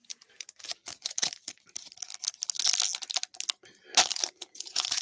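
Plastic crinkling and rustling as trading cards, their pack wrapper and plastic sleeves are handled: scattered small crackles and clicks at first, then a denser, louder run of crinkling in the second half.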